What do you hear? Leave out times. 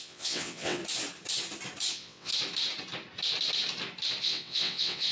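Godrej Prima manual typewriter being typed on at a quick pace.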